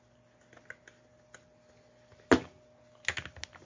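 Small clicks and taps of pliers and metal parts being worked on a chainsaw engine block, with one sharp knock about two and a half seconds in, over a faint steady hum.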